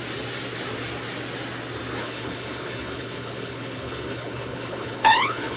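Pet blower dryers running steadily, a constant rush of air with a low hum, blowing a freshly bathed husky puppy's coat dry. About five seconds in, a short rising whine cuts through.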